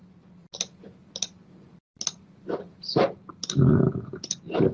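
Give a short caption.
Computer mouse buttons clicking: about a dozen sharp clicks at irregular intervals, some in quick pairs, as menu items are selected.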